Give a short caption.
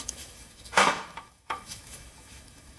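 Screwdriver clicking and knocking against the screws and plastic mounting frame of a CRT projection tube: small ticks.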